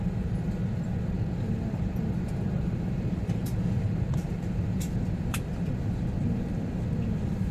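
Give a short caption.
Steady low rumble of an airliner cabin, heard from a passenger seat.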